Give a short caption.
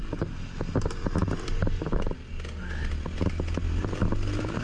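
Honda 250 motocross bike engine revving up and dropping back over and over as it is ridden hard around the track, heard from a camera on the bike, with many short knocks over the bumps.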